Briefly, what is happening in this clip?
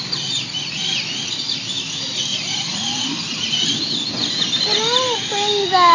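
Brushless electric motors of Traxxas Stampede VXL RC trucks whining, the high pitch wavering up and down with the throttle over steady outdoor noise.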